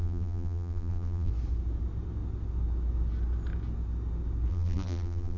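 Steady low background hum, with a few faint, brief scrapes and clicks of trading cards being handled and shuffled by gloved hands.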